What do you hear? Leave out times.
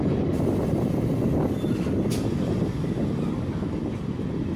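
EMU local train running on the track, heard from on board.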